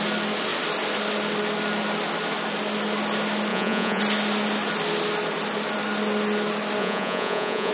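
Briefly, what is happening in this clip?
Clay-preparation machinery in a brick plant running steadily: motor-driven clay-processing machines and belt conveyors carrying clay, with a constant motor hum over a steady mechanical clatter.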